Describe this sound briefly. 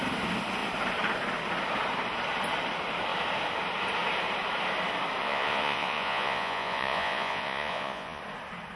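Steam locomotive 70000 Britannia, a BR Standard Class 7 Pacific, approaching at speed with its train.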